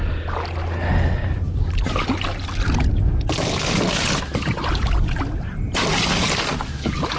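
Water sloshing and pouring as a bucket live well is filled, with two louder rushes of pouring water, one about halfway through and one near the end.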